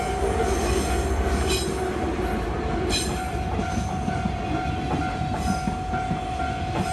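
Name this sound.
level crossing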